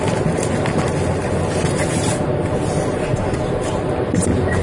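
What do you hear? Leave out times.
Cardboard shipping box being handled and turned over on a hard tabletop: light scraping and rustling, with a few knocks as it is set down.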